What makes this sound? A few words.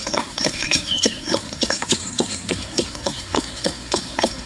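mortar and pestle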